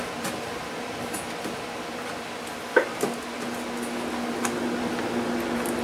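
Hard plastic of an HP DV9000 laptop being handled and pried at with a small screwdriver: scattered small clicks and taps, with a sharp knock about two and a half seconds in and a second one just after. A steady low hum comes in after the knocks.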